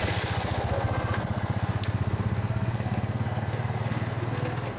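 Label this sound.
engine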